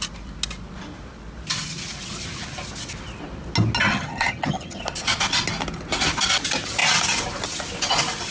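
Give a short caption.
Metal tiers and lid of an engraved metal food carrier clinking and scraping as it is stacked and closed.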